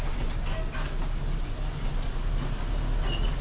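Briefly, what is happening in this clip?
City bus running: a steady low engine and road rumble with a few sharp knocks and rattles.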